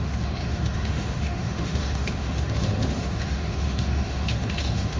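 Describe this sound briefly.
Kitchen tap running steadily into a sink, with small irregular splashes as the water strikes the basin.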